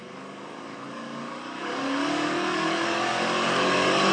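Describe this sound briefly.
Gasoline pickup truck engine at full throttle pulling a truck-pull sled.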